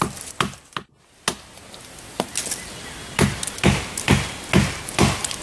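Dead-stick wooden club striking the back of a pocket knife blade to drive it into a small tree trunk, cutting out a felling wedge. A few scattered knocks come first, then a steady run of strikes about two a second.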